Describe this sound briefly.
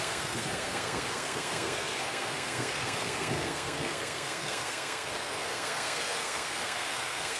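Thunderstorm with heavy rain and gusting wind.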